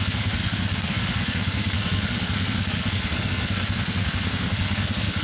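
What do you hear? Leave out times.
ATV engines idling.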